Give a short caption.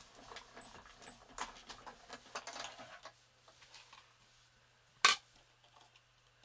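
Craft tools and card being handled while a fox die is cut out.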